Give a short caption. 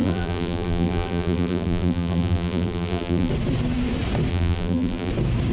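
Steady low rumble of a Mitsubishi Mirage's engine and tyres on a wet road, heard from inside the cabin.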